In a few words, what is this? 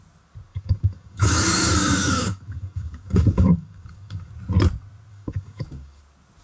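cordless drill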